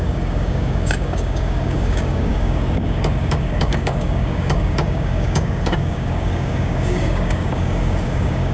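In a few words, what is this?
hammer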